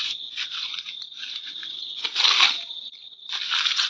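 Dry leaves crushed and crumbled between bare hands, crunching and crackling in irregular bursts, loudest a little past two seconds in. A steady high-pitched drone runs underneath.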